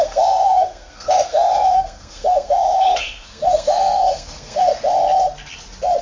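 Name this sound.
dove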